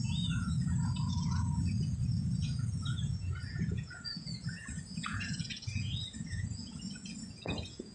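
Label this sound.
bird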